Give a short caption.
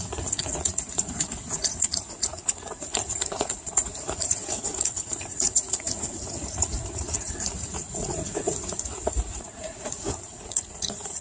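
Sphynx cat purring faintly in stretches while nursing her kittens, with soft clicks and scratching from the kittens' paws on a fleece blanket.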